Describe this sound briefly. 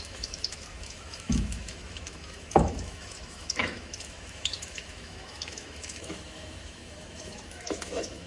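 Spinach pakora batter frying in hot cooking oil in a karahi: a steady crackling and spitting of small ticks as spoonfuls go into the oil.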